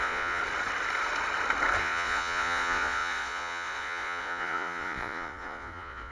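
Plastic wheels of a toy ride-on Kawasaki four-wheeler rolling and sliding over asphalt while it is towed, a steady gritty rumble that fades gradually toward the end.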